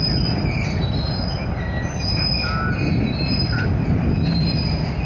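Freight train's empty center-beam flatcars rolling past with a continuous low rumble of steel wheels on rail. Thin, high, steady squeals from the wheels come and go over it.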